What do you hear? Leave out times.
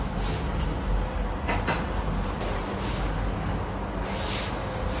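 Barber's scissors snipping hair: an irregular run of short, crisp snips, some in quick pairs.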